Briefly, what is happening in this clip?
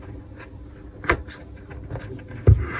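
Hands handling the open plastic housing of a Makita 4329 jigsaw while seating its motor and wiring.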